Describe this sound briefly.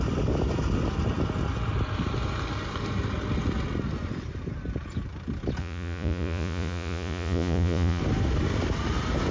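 Kubota M6040SU tractor's diesel engine running steadily under load as it drives a rotary tiller through wet paddy mud, heard from a distance.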